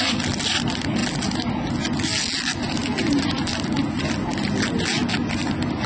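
Foil wrapper of a Panini Certified football card pack crinkling, with trading cards rustling and sliding against each other as they are pulled out and handled: an irregular run of crackles.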